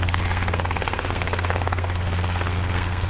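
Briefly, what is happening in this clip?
Helicopter flying with a steady low rotor beat.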